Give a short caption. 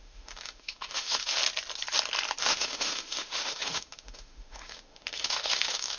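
Foil trading-card pack wrappers crinkling and tearing open, with cards shuffled and handled, in irregular bursts of rustling.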